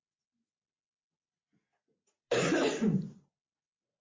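A person clearing their throat once, a short two-part burst about two and a half seconds in, after near silence.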